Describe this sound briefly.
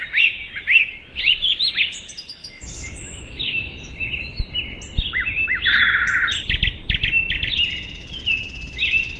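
Birds chirping and singing in quick, high, overlapping calls.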